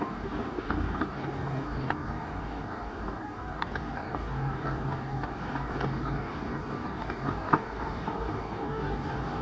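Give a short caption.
Steady rush of air over a hang glider in flight, heard as wind noise on the glider-mounted microphone, with scattered small clicks and rattles.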